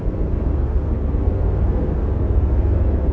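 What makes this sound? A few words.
rumble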